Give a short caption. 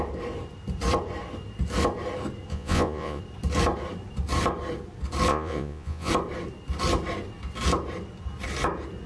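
Cleaver chopping tomato and onion on a wooden cutting board.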